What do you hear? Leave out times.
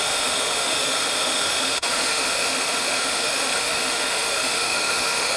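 Oxygen-and-gas lampworking torch burning with a steady hiss.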